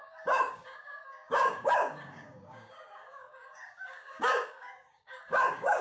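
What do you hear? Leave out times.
Cockapoo puppy barking, about seven short sharp barks in irregular bursts, some in quick pairs, over quieter TV audio.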